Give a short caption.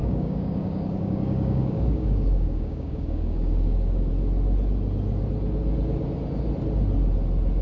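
Cabin noise inside a MAN Lion's City 12C EfficientHybrid city bus under way.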